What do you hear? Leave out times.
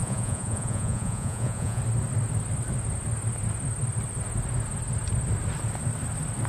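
Crickets chirring steadily in the grass, one unbroken high-pitched note, over a faint low rumble.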